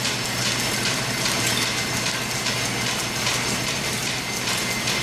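Belt-driven metal lathe running steadily off a line shaft, its flat belt and pulleys turning after a lever-operated clutch was engaged. A steady mechanical hum with a regular clicking, about three a second.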